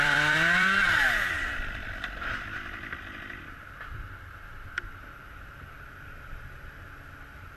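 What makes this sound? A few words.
chainsaw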